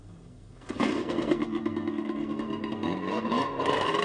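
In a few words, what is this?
snowmobile engine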